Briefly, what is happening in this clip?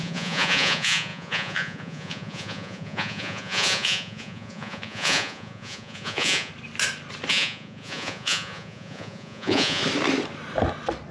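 Cliq compact folding camping chair being unfolded and set up by hand: the fabric seat rustling and the frame's parts knocking and clicking into place.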